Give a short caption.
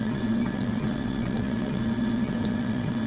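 Printrbot Simple 3D printer's stepper motors whining as the axes move through a print.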